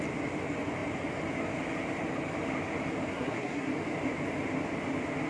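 Locomotive hauling a train of ballast hopper wagons slowly past, giving a steady drone of engine and wheels on rail.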